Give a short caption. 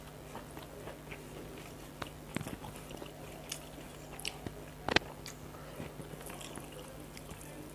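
Close-miked eating by hand: chewing and mouth clicks while eating fried fish with rice, with scattered small crunches and sharp clicks.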